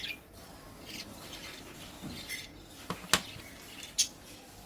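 A few light clicks and taps from hands handling candy and its packaging, the sharpest a little after three seconds in and another about a second later.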